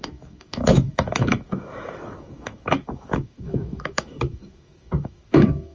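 Irregular light clicks and taps of hands handling a small plastic sewing machine at its thread spool and bobbin winder, with one sharper click and a brief ring near the end.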